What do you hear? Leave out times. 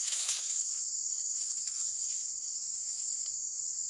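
Steady, high-pitched drone of an insect chorus.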